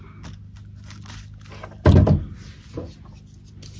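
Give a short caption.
Paper craft materials being handled: scattered rustles and small taps.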